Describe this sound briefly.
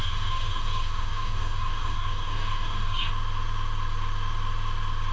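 Airbrush compressor running steadily, a low hum with a steady whine.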